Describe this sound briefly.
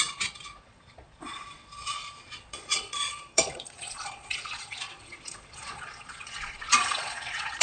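Chicken stock being poured from a stainless steel saucepan into a stockpot of roux and vegetables.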